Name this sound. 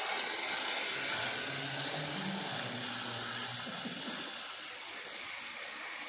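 hiss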